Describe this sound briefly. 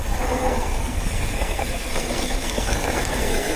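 Downhill mountain bike descending a dirt trail at speed: a continuous rush of wind and rolling tyres on packed dirt, with scattered clicks and rattles from the bike.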